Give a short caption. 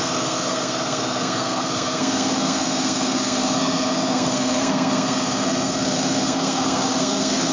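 Air compressor for a paint spray gun running steadily, a hum with a strong air hiss over it.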